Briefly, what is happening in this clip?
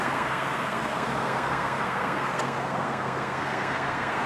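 A log truck's loader crane working logs onto the trailer. The truck's diesel engine runs steadily while the crane's hydraulics swell and ease with each boom movement.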